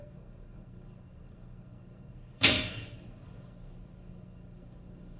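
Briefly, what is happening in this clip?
Steady low electrical buzz from a Hobart WM-1D commercial dishwasher switched on with its booster heater; the machine only buzzes and does not fill, the fault being chased.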